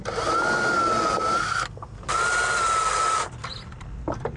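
Cordless drill running at speed in two bursts of about a second and a half each with a steady whine, drilling holes into the fiberglass boat deck through the bolt holes of a T-top leg's aluminum base plate.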